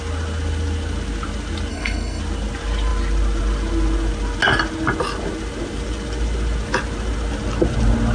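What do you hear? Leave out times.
Metal utensil stirring and scraping through a wet mash of sardines, flour and chopped cabbage in a ceramic bowl.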